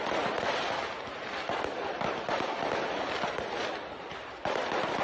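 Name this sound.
fireworks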